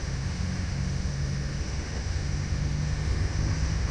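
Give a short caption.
CC 201 diesel-electric locomotive approaching: a low, steady engine drone that grows slowly louder.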